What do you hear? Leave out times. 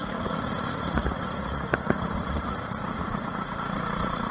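Onboard sound of a racing kart's Briggs & Stratton LO206 single-cylinder four-stroke engine running hard, its pitch rising and falling as it speeds up and backs off around the track.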